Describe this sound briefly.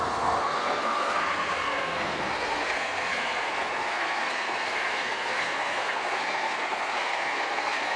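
Rajdhani Express, an electric locomotive hauling LHB coaches, passing close at speed.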